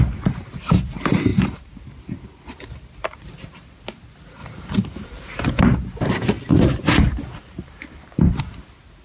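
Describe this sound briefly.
Tan leather wingtip shoes handled on a hardwood floor.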